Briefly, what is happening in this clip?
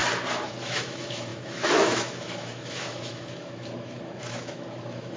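Honeycomb kraft paper wrap crinkling and rustling as it is pulled off a dispenser roll and scrunched by gloved hands.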